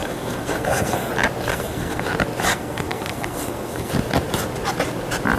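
Damp leather of a Mexican loop holster being handled and pressed by hand: scattered short rubs and clicks at irregular times.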